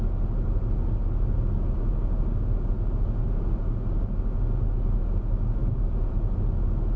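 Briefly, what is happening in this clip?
A car's engine and tyres straining to drive out of deep snow: a heavy, steady low rumble.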